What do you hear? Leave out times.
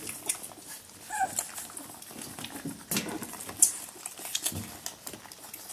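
Puppies suckling at their mother: faint scattered wet clicks and rustling.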